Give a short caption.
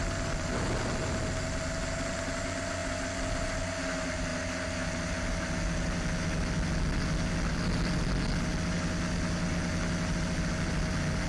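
LaTrax Alias quadcopter's motors and propellers running in flight, a loud, steady whine over a hum, heard close up through the craft's own onboard camera.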